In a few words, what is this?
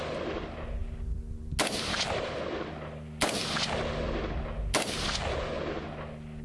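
rifle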